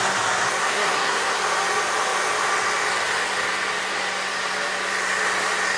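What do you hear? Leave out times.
High-powered countertop blender switched on and running steadily at full speed, pureeing rehydrating dried chillies in boiling water into a sauce: a loud even whirr over a constant motor hum.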